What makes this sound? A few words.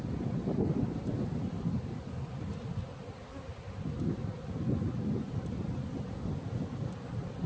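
wind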